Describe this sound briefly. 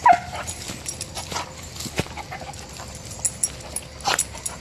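Beagle giving short, high yips and whines, about a dozen scattered through, the sounds a beagle makes when hunting on a scent.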